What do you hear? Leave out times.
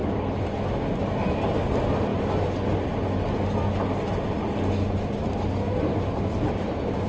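The passenger ferry New Ferry LXXXIII under way, heard inside its cabin: a steady engine drone with a low hum that holds one pitch, over a constant rush of water and hull noise.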